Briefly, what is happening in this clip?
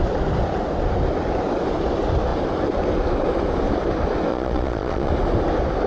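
Steady wind noise on the microphone over a rippled lake.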